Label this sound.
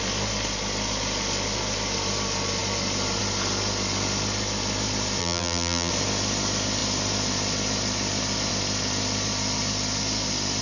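tractor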